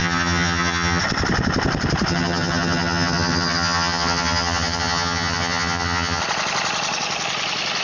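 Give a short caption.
Homemade model steam engine running on compressed air: a fast, even clatter of exhaust puffs and moving parts.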